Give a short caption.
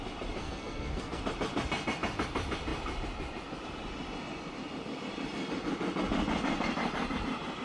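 A long freight train's container flat wagons rolling past at speed, their wheels clacking rhythmically over rail joints.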